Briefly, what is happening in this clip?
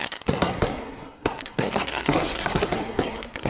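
Fireworks crackling and popping in dense runs of rapid sharp cracks. Each run starts loud and trails off, with brief silences between them.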